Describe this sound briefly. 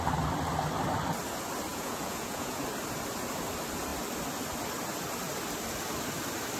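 Waterfall, a thin cascade dropping down a rock face and splashing onto rock, making a steady rushing hiss of falling water.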